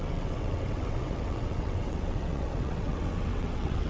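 Steady low rumble of a Lamborghini Urus heard from inside the cabin: engine and road noise at an even level.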